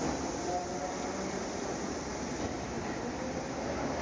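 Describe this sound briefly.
R42 subway train pulling away from the platform and down the track into the tunnel: steady, loud running noise of the train on the rails.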